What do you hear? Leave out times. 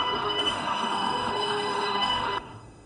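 Internal grinding machine running, a small grinding wheel working inside a rotating workpiece.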